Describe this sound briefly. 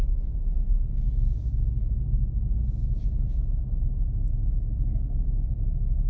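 A 2018 Chevrolet Silverado 1500's gas engine with true dual exhaust, heard from inside the cab, idling with a steady low rumble.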